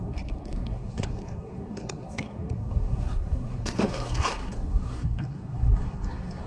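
A small fish tossed back into the lake lands with a light splash about halfway through. Around it there is a low steady rumble and scattered small clicks of handling.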